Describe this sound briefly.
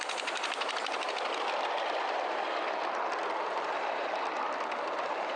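Ride-on miniature live steam locomotives running on small-scale track: a steady hiss of steam and running gear, with wheels clicking over the rail joints. The sound swells as an engine draws near.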